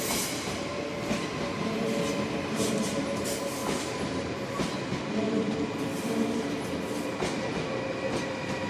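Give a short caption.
NS VIRM double-deck electric train rolling slowly into the station, its wheels clicking over rail joints and points, over a steady high whine.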